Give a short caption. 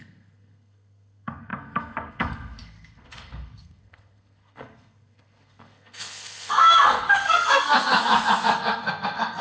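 Knocking on a wooden door, a few raps at a time.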